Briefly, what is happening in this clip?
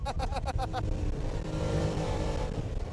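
Supercharged Yamaha YXZ1000R side-by-side's three-cylinder engine at full throttle, heard from inside the cab.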